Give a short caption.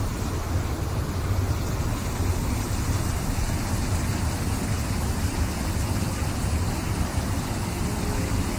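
Meltwater rushing through a breach in an earth dam and spilling over small cascades: a steady, noisy rush with a low rumble underneath.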